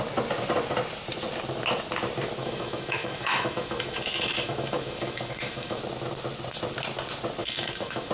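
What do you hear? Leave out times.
Irregular small clicks and taps of a syrup bottle and its cap and kitchen utensils being handled beside a pan on the stove.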